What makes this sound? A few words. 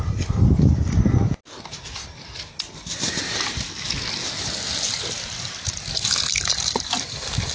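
watering can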